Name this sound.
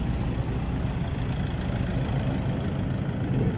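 minibus engine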